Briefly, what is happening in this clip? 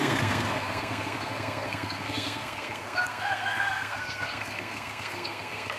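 Village ambience.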